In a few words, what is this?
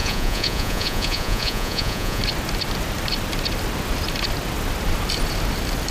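RC car parts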